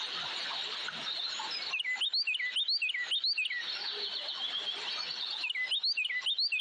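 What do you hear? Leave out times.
Wild birds calling.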